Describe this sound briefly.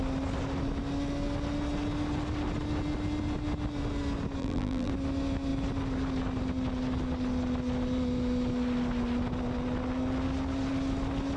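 Sportbike engine running at low revs.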